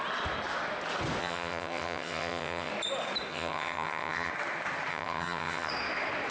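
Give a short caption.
Table tennis rally: the celluloid ball ticking off rackets and the table, over a steady babble of voices in a reverberant sports hall.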